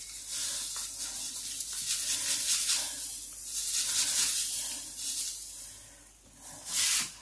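Granulated sugar being poured into a Thermomix mixing bowl: a faint, soft rustling hiss that comes and goes and stops about five and a half seconds in. A short knock follows near the end.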